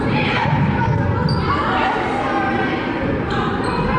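Volleyball rally in a gymnasium: a few sharp hits of the ball ring out amid players' calls and crowd voices, echoing in the large hall.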